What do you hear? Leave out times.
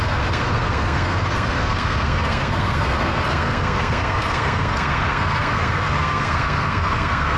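Steady low rumble of Boeing 737 jet engines from airliners taxiing on the apron, heard through the terminal glass.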